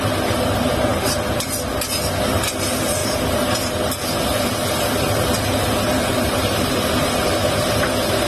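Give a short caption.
Metal spatula scraping and knocking against a wok as a thick chili paste is stirred, with irregular clicks of metal on metal. A steady hiss of the paste frying runs underneath.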